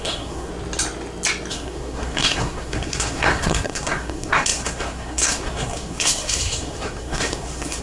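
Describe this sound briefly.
Crab-leg shells being cracked and crab being chewed close to the microphone: a string of irregular sharp cracks and clicks.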